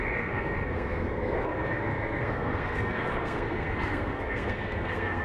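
Airliner flying low overhead: loud, steady engine noise with a thin, high, steady whine over it.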